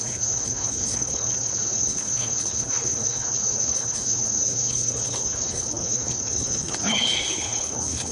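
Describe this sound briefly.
Insects trilling in one steady, unbroken high-pitched drone. Three brief, louder sounds with falling pitch break in.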